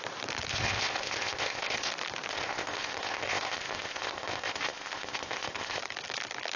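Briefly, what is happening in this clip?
Rain pattering steadily on nylon tent and tarp fabric, with fine drop ticks and the rustle and crinkle of the tarp being handled as guy lines are pulled tight.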